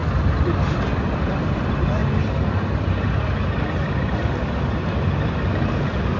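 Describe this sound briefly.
City street traffic: double-decker buses and cars running past in a steady wash of engine and tyre noise.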